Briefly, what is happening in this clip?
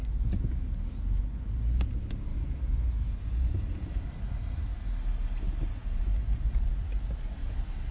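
Road noise inside a moving car: a steady low rumble of engine and tyres.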